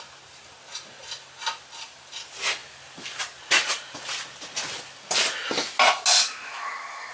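Metal hand tools and bolts clinking as they are handled: scattered light clinks, with two sharp louder ones a little past five and a half seconds in.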